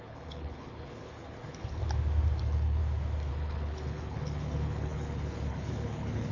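A low engine-like rumble, as of a motor vehicle running, that grows suddenly louder about one and a half seconds in and stays up. A few faint high clicks sound over it.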